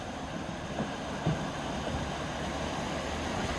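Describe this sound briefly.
Off-road trucks driving through a shallow creek and along a muddy trail: engines running as a low rumble, with the rush and splash of tyres in water.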